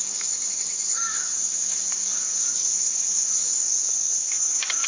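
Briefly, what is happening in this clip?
A steady, high-pitched insect chorus throughout.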